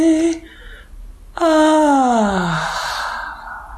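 A wordless female voice holds a note that stops about half a second in. After a short breath, a new note enters and slides steadily down in pitch, trailing off into breathy air and fading away.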